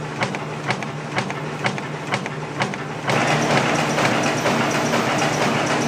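Kohmann F 1000 window-patching machine running a punching and scoring production job, with a regular clack about twice a second. About halfway through, the sound gets louder and denser, the machine's steady running noise now covering the strokes.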